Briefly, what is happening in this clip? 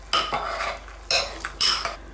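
Hot water poured from a metal kettle into a ceramic bowl of chopped shallots and stock powder, while a metal spoon stirs, with three sharp clinks against the bowl.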